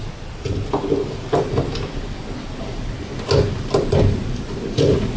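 Small handling noises of wiring work at push-in screwless DIN-rail terminal blocks: light rustling of wire with a few sharp plastic clicks in the second half, as a neutral wire and a small screwdriver are worked into the spring terminal.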